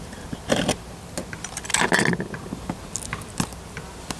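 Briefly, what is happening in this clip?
Metal hand tool and stainless steel U-bolt hardware on a teak deck pad being worked by hand: scattered sharp metal clicks, clinks and small scrapes.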